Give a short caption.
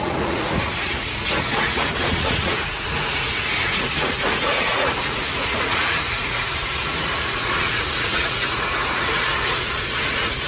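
Pet grooming high-velocity dryer blowing air through its flat nozzle onto a wet dog's coat: a steady hissing rush over a low motor hum, its loudness wavering as the nozzle moves over the fur.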